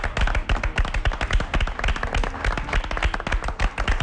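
A group of people clapping, many quick claps overlapping steadily.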